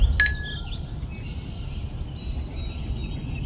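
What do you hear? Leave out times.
Many small birds chirping and twittering in quick, overlapping calls over a steady low rumble, a morning ambience.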